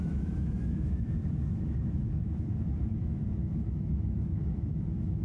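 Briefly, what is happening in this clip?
Cabin noise of a Boeing 737-900ER: a steady hum.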